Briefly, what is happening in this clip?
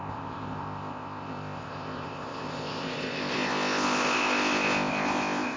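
Outdoor background rumble with a low steady hum, like passing traffic.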